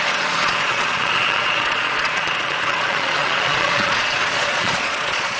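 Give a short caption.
Garden-scale model train running, its electric motor and gears giving a steady whine over the rattle of wheels on the track, heard close up from a camera riding on the train.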